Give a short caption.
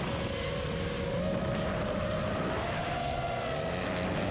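FPV racing quadcopter's brushless motors (Cobra 2205 2500kv) and propellers buzzing, the pitch wavering up and down as the throttle changes. Motocross bike engines rev at a lower pitch underneath.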